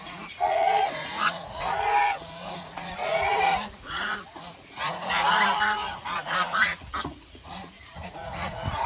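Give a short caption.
A flock of domestic geese honking over and over.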